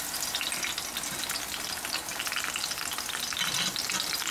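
Thick bone-in ribeye searing in very hot oil in a cast-iron skillet, sizzling with a steady dense crackle of spits while the oil is spooned over it to baste it.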